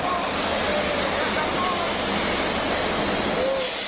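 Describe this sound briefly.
Steady rumbling noise of wind and ship's machinery on an open deck, with a low hum underneath and faint voices now and then.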